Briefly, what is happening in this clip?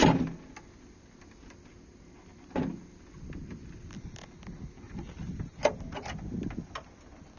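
Opel Astra bonnet being opened and raised.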